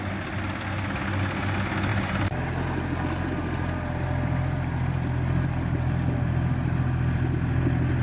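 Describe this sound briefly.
Farm tractor engines running steadily under load through deep mud.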